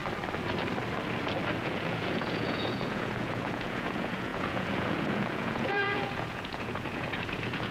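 City street ambience: a steady, crackly wash of traffic noise with a short horn-like tone about six seconds in.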